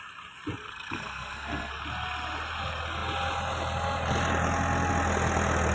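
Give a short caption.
Massey Ferguson 385 tractor's four-cylinder diesel engine running under load as it works loose soil, with a whine over the engine note.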